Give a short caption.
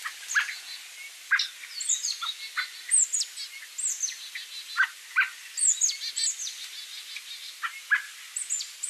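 Common blackbird calling.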